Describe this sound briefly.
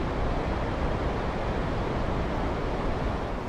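Steady rush of ocean surf breaking on the beach, mixed with wind buffeting the microphone.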